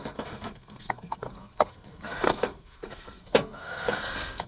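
Rubber drive belt being worked off a ride-on mower's deck pulleys by hand: irregular clicks, light knocks and rubbing scrapes, with three sharper clicks spread through.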